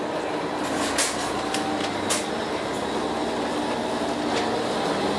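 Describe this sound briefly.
Diesel railcar pulling away from a station, heard from inside the passenger cabin.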